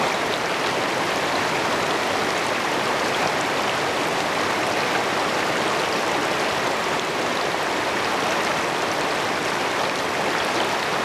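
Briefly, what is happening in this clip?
Shallow river rapids rushing over rocks close to the microphone: a steady, even rush of running water.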